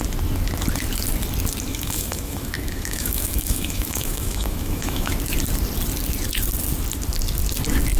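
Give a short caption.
Oiled hands rubbing and pressing together close to the microphone for an oil-massage sound: faint, wet, sticky clicks scattered throughout, with brief soft swishes now and then.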